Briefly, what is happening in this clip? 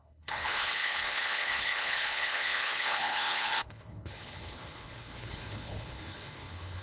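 Gravity-feed compressed-air paint spray gun spraying paint.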